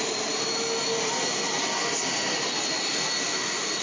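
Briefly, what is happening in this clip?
Twin gas-turbine engines of a modified pulling tractor running flat out under load: a steady high whine over a loud, dense rush of exhaust noise.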